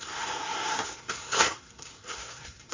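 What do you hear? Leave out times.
Kitchen food-prep noise.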